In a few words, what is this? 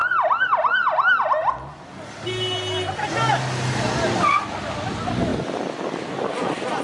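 ambulance siren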